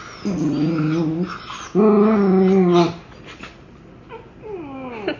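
Puppies play-wrestling, whining and growling: two drawn-out calls in the first half, then a whine that falls sharply in pitch about four and a half seconds in.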